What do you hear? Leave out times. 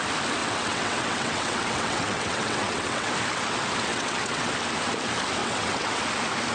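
Steady splashing of trout thrashing at the surface of a concrete fish-farm pond as they are fed, over the rush of water pouring into the pond.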